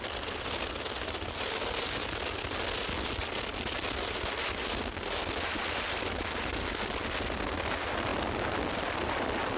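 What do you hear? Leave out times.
Wind rushing and buffeting against a phone's microphone on a moving motorbike, rough and crackly.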